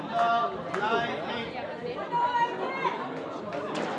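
Chatter of several people in a large echoing hall, with a couple of clearer voices standing out.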